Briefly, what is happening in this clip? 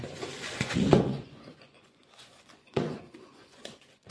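A person eating close to the microphone: irregular chewing and crunching of crusty bread and meat.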